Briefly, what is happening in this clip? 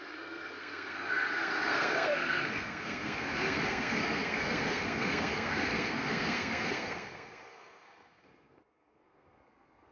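Electric passenger trains passing the platform at speed, each a loud rush of wheel and air noise.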